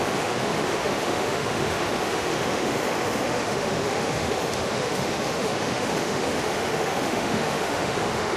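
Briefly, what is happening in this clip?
Shallow river running fast over stones in small rapids: a steady, even rush of flowing water.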